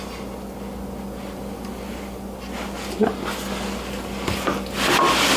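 Hand-handling of a biscuit joiner: a light click as its fence height adjustment is tightened down, a single knock about halfway, then a scraping, rubbing noise of the tool against a wooden board building near the end.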